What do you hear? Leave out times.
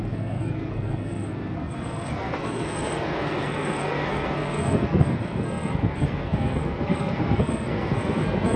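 Truck driving on the road: a steady engine hum.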